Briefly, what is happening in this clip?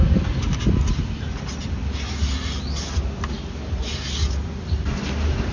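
Repeated short scraping strokes of a handheld vegetable peeler stripping the skin off an elephant foot yam stalk, over a low background hum.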